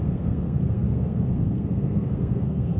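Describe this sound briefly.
Jet airliner's engines and airflow heard from inside the passenger cabin during the climb after takeoff: an even, steady low rumble.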